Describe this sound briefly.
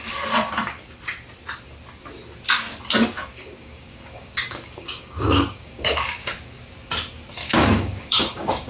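Metal chopsticks and spoons clinking and scraping against bowls and a metal serving tray while eating, in short irregular clinks with pauses between them.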